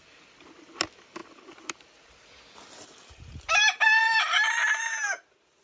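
A rooster crows once, about three and a half seconds in: a cock-a-doodle-doo of a short note and then a long held note that drops at the end, lasting under two seconds. Before it come a few sharp knocks and some rustling.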